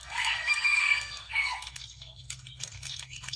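A rooster crows once, a single call of about a second and a half starting just after the beginning, the loudest sound here, with small birds chirping around it.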